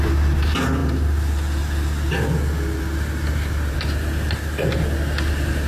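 Heavy diesel engine of paving equipment running with a steady low rumble, with a few short clanks and knocks scattered through it.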